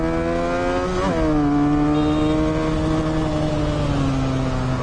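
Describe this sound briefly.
Benelli 302S's parallel-twin engine running hard under acceleration.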